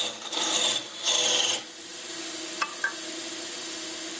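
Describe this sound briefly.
Elm blank spinning on a wood lathe while a narrow turning tool cuts into it.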